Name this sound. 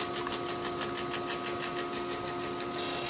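bandsaw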